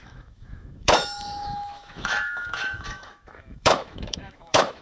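A 9mm Glock 19 firing. Steel targets are hit and ring with a clang that lasts about a second, twice in a row, then two more sharp shots come near the end, about a second apart.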